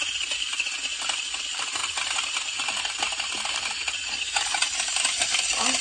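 Hexbug Scarab robot toy running on carpet: a steady, fast buzzing rattle from its vibration motor and legs.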